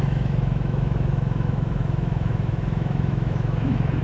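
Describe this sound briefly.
Motorbike engine running steadily while riding, a low even drone with traffic and wind noise around it.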